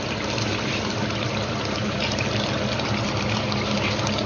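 Deer meat curry sizzling steadily in a pot, its cooking water boiled off so the meat fries in thick oily masala, with a steady low hum beneath.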